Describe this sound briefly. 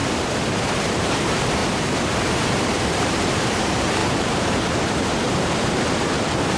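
Niagara's American Falls: heavy water plunging over the brink, a steady, loud rushing noise with no break.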